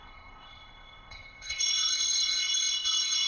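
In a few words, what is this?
chimes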